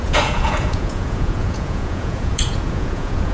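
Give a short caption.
Wet clicks and smacks of eating at close range, lips and mouth working on food.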